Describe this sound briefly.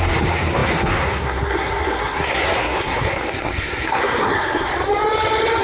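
Electric motor of a 3D-printed RC catamaran speedboat running on a 6S LiPo pack, a whine that rises and falls in pitch with the throttle as the boat planes and turns on the sea.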